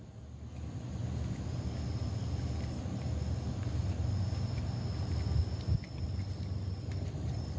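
Steady low outdoor rumble with a faint high steady tone above it, and a couple of small clicks about five and a half seconds in.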